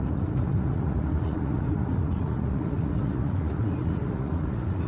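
Steady engine and road rumble of a car driving at speed, heard from inside the cabin.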